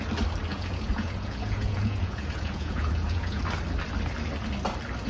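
Water spraying from a garden hose spray wand, splashing and dripping as it is hosed into a bird house to drown a wasp nest.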